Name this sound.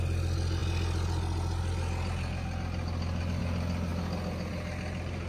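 diesel engine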